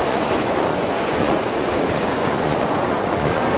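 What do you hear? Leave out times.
Choppy bay waves breaking and washing up a sandy beach in a steady wash of surf, with wind buffeting the microphone.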